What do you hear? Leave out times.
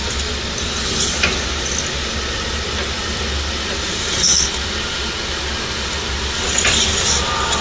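Motorised K'NEX roller coaster model running: a steady whir from its lift motors and chains, with scattered rattles and clicks as the cars roll over the plastic track.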